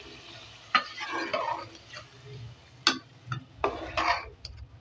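Steel ladle stirring a watery red kidney bean curry in an aluminium pot, with wet swishing and four sharp knocks of the ladle against the pot.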